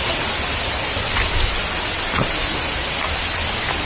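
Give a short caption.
Footsteps on a leafy, rocky forest trail, with scattered crunches and knocks as the walker moves, over a steady hiss.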